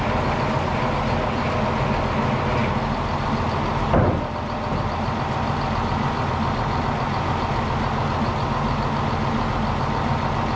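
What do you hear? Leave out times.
Circular sawmill running steadily, with the engine humming and steady whining tones.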